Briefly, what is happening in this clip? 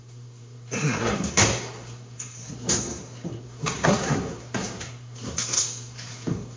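Metal shower head being twisted on its shower arm by hand: a run of irregular short scrapes and creaks from the threaded fitting.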